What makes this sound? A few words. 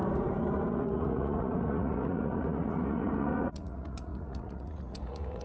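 fish splash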